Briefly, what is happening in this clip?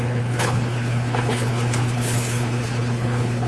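Steady low electrical machine hum, even in level, with a scattering of light clicks and knocks.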